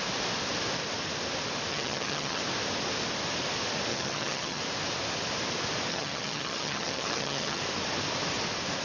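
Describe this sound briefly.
Minoo Falls, a 33-metre waterfall, plunging into its plunge pool: a steady, unbroken rush of falling water.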